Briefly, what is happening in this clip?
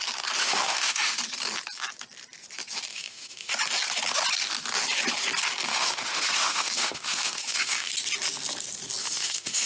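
Green 260Q latex modelling balloon rubbing and crackling under the fingers as it is twisted and squeezed into segments.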